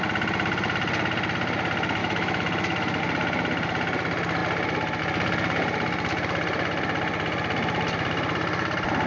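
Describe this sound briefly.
Two-wheel hand tractor's single-cylinder diesel engine running steadily.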